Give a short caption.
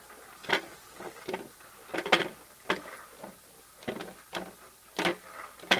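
A cat pawing at a ball inside a hard plastic dome toy.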